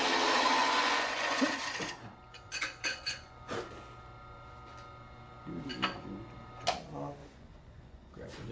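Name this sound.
wood lathe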